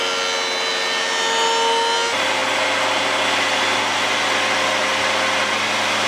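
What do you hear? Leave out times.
Jointer running, its cutterhead taking a very light skim pass off a 5/8-inch Baltic birch plywood insert fed across on a push block, to flatten a board that isn't flat. Steady whirring and cutting noise.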